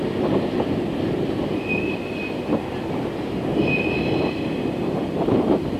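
JR Freight Koki container wagons rolling away over pointwork: a steady rumble with irregular clacks from wheels over rail joints, and brief high wheel squeals about two and four seconds in.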